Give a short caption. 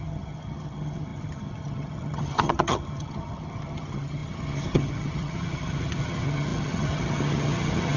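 Evaporative swamp cooler's fan running, a steady low hum that grows louder as it is approached. A few knocks and clunks break in.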